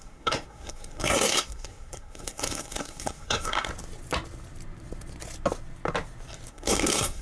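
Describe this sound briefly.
A tarot deck being shuffled by hand: the cards rustle and slap together in irregular bursts.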